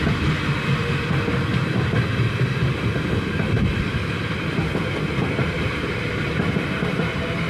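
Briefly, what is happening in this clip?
Intermodal container train's flat wagons rolling past steadily, wheels rattling and clicking on the rails.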